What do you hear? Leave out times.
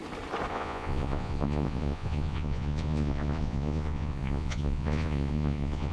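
Wind buffeting the microphone over the rumble and rattle of an e-mountain bike's tyres rolling fast on a loose gravel trail.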